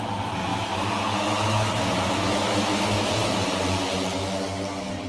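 A pack of Moto3 racing motorcycles, with 250cc single-cylinder four-stroke engines, accelerating hard away from the race start and passing along the straight, many engines at high revs together. The sound swells about two seconds in and eases off near the end.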